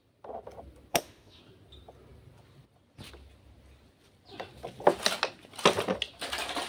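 Pistons and connecting rods from a minibus engine clinking and clanking as they are handled and shifted on a steel drum lid: one sharp click about half a second in, then a quick run of metal clatter over the last couple of seconds.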